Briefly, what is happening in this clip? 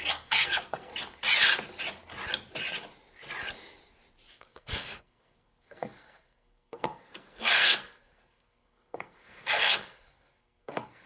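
Wooden moving fillister plane, its nicker removed, taking repeated strokes along a board's edge to cut a rabbet.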